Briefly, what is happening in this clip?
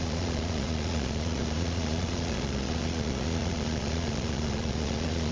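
Mooney M20J 201's four-cylinder Lycoming IO-360 engine and propeller running steadily in flight, heard inside the cockpit as an even, unchanging drone.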